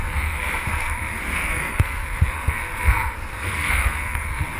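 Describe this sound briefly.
Skis running through deep powder snow.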